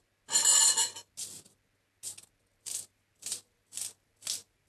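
Knife slicing through a spring onion held in the hand, with no cutting board: crisp short cuts at a steady pace of about two a second. A longer rustle of handling about half a second in comes before the cuts.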